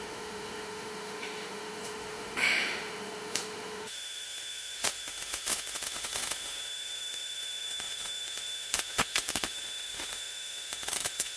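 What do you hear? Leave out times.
A steady electrical hum.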